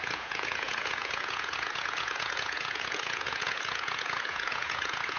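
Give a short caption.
Fireworks display: a loud, dense, continuous barrage of rapid cracks and reports.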